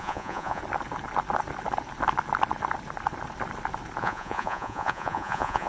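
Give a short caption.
Electrolysis rust-removal bath fizzing: gas bubbles stream off a rusty meat grinder part clipped to the current in a tub of water, giving a dense, steady crackle of popping bubbles.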